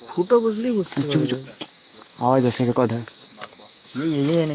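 A steady, high-pitched chorus of insects droning without a break, with people's voices talking quietly over it in short phrases.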